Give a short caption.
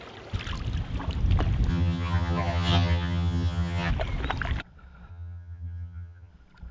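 Open canoe being paddled on a calm river: paddle blades dipping and dripping, with sharp knocks of the wooden paddle against the canoe.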